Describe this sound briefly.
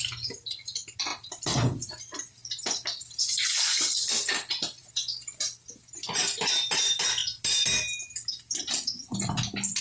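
Kitchen prep at a sink: scattered knocks and clicks of a knife, a plastic cutting board and other utensils.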